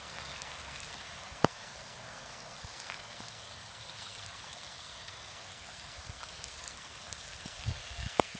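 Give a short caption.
Shallow floodwater flowing over sand, a steady hiss, with scattered sharp ticks through it.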